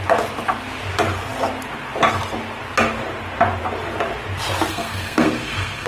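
A ladle stirring thick, wet rava pongal in a stainless steel pan, scraping through the mash with irregular knocks against the pan's sides. The sharpest knock comes about five seconds in.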